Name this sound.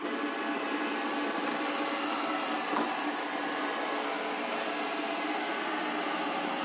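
robot vacuum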